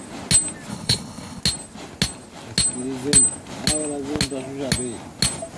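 A Datoga blacksmith's hammer striking metal at a charcoal forge, steady and rhythmic at about two blows a second, each blow with a short high ring.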